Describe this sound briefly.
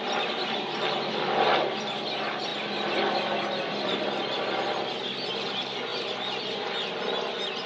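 Helicopter flying over with a steady engine and rotor sound.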